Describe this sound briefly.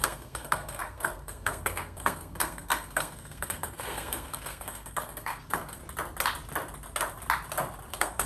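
Table tennis ball bouncing on the table and struck by a bat faced with OX (spongeless) long-pimple rubber, in a quick, uneven run of sharp ticks and pocks. These are forehand attacks and flicks against no-spin balls.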